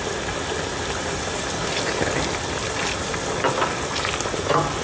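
Wine-based braising liquid with garlic and herbs boiling in a stainless stockpot, a steady bubbling sizzle, as the alcohol in the wine cooks off. A few light ticks come in the second half.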